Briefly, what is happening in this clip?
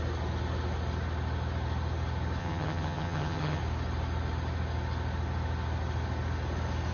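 Several old farm tractor engines idling close by, a steady low drone.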